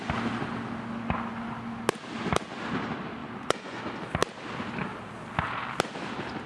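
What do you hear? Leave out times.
Fireworks display.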